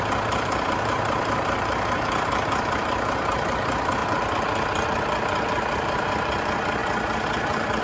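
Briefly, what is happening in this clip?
Warmed-up 12.7-litre Detroit Series 60 diesel idling steadily. It is heard first as a low hum from inside the truck's cab.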